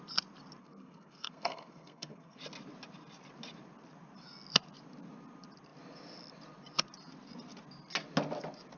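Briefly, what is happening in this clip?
Hands and a screwdriver working apart the wiring and circuit boards of an old big-screen TV chassis: scattered sharp clicks and short rattles and scrapes of plastic connectors, wires and metal parts.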